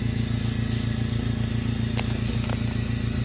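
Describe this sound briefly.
Steady low machine drone from the air compressor and oxygen equipment running a soft-shell hyperbaric chamber, with a fast flutter in the hum.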